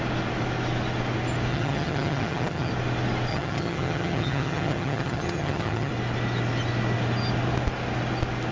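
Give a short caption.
Crawler bulldozer's diesel engine running at steady high speed, with scattered clanks.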